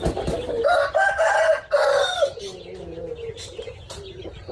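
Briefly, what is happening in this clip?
Chickens clucking and calling.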